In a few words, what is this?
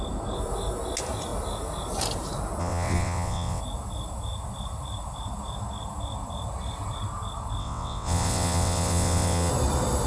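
insect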